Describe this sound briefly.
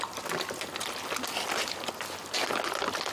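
A hand squeezing and kneading chunks of bamboo shoot in a thick wheat-flour batter in a bowl.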